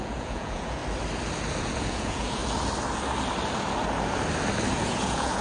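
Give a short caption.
Steady city road traffic, with vehicles passing one after another.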